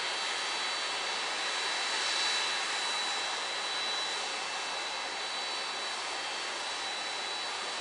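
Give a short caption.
Korean Air Airbus A321neo's twin jet engines at takeoff thrust through the takeoff roll and climb-out.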